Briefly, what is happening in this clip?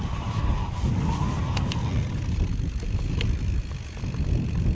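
Mountain bike riding down a rough grassy singletrack: a steady low rumble of tyres and wind buffeting the rider-mounted microphone, with frequent small knocks and rattles from the bike over bumps.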